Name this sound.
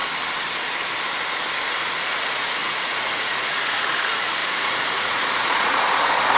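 milling machine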